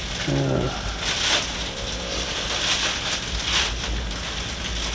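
A brief low murmur of a voice about half a second in, then a few soft breathy rustles over steady tape hiss.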